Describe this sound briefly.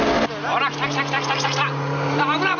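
Supercharged AE86 four-cylinder engine working hard, its note held high and fairly steady.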